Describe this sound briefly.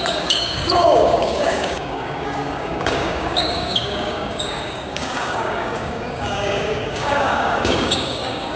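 Table tennis ball clicking off the paddles and the table during rallies: sharp, irregular knocks at uneven intervals.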